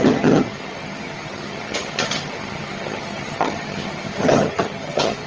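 Kitchen handling clatter: a cluster of knocks and bumps at the start, a couple of light clicks about two seconds in, and more knocks around four to five seconds in, from containers and a pot being handled while cut kamansi is put in to cook.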